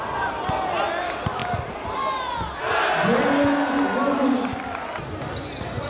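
A basketball being dribbled on a hardwood gym floor, with sneakers squeaking. About three seconds in, a voice shouts out, echoing in the large hall.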